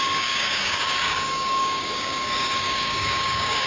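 Cordless stick vacuum with a crevice nozzle running, a steady high whine over rushing air. The air noise swells and eases as the nozzle moves over a cat's fur.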